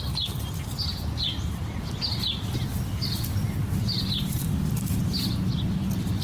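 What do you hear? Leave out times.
Puppy chewing and crunching a whole boiled egg in dry straw, with sharp crackly clicks.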